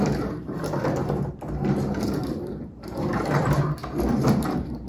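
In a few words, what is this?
laminate roller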